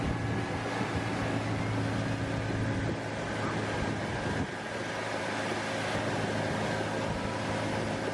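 Motorboat's engine running steadily at cruising speed, with wind and water rushing past the hull.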